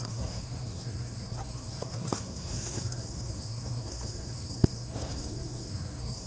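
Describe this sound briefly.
Steady high-pitched insect drone, with short irregular clicks and rustles of peanut shells as chipmunks pick peanuts out of a plastic bowl.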